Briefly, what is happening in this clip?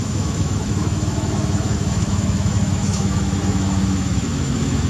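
Steady low hum like a running motor vehicle engine.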